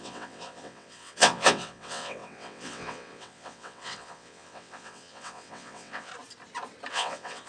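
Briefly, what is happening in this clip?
Screwdriver turning a Phillips screw and hands fitting metal parts on a Riello oil burner: scattered light clicks, scrapes and rubbing.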